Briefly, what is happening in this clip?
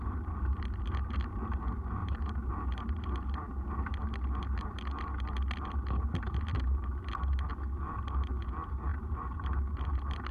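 Mountain bike rolling over brick paving, heard from a camera mounted on the bike: a steady low rumble of wind on the microphone mixed with tyre noise, and frequent small rattling clicks from the bike.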